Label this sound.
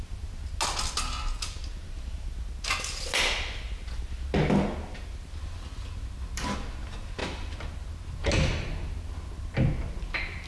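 sheet metal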